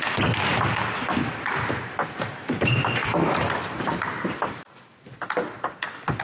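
Table tennis rally: the ball clicking sharply off the rackets and the table in quick alternation. The sound briefly drops away about five seconds in, then the clicks resume.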